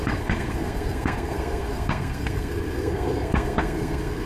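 Six short, sharp clicks at irregular intervals, two of them a quarter-second apart at the start and two more near the end. Behind them is faint, high insect chirping that pulses evenly.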